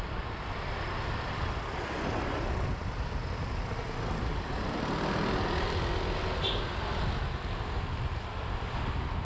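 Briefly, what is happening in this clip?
Wind buffeting the microphone of a camera moving at cycling speed, a steady low rumble with road and tyre noise mixed in.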